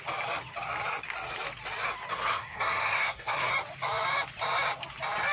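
A flock of caged laying hens clucking and calling, a steady run of short calls about two a second.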